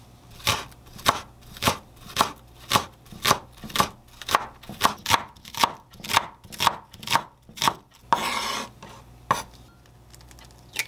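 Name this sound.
knife chopping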